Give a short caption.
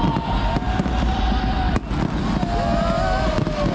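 Fireworks display going off continuously: dense overlapping shell bursts with crackling and a low rumble of booms. Gliding whistles rise and fall throughout.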